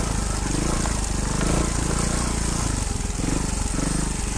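Trials motorcycle engine running at low revs, its pitch swelling and dipping every half second or so as the throttle is worked while the bike picks its way over a rocky trail.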